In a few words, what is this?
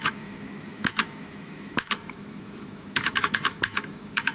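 mechanical keyboard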